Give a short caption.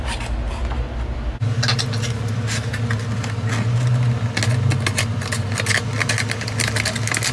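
Stiff clear plastic blister packaging crackling and clicking as it is handled and cut open, in many sharp irregular clicks.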